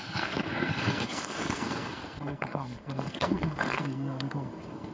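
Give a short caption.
Snowboard scraping and landing on packed snow.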